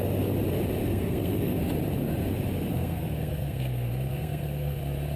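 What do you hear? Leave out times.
Suzuki GSX-R600's inline-four engine running under way, its note rising and falling with throttle and speed.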